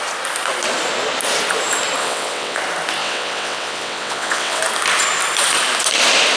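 Table tennis ball clicking sharply against the paddles and the table during a rally, a string of irregular ticks over steady background hall noise.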